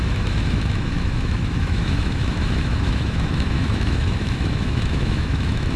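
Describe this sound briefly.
Onboard sound of a Skip Barber open-wheel formula car lapping at speed. Its engine runs steadily under a dense low rumble of wind and road noise, with no breaks.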